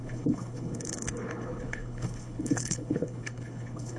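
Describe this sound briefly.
Underwater handling noise: scattered clicks and ticks as a wire hook-release tool works a hook out of a cabezon's mouth, over a steady low hum.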